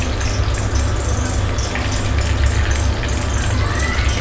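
Chicken pieces deep-frying in hot oil, a steady sizzle and crackle, with a steel slotted spoon clinking against a steel plate as fried pieces are lifted out. A low steady hum runs underneath.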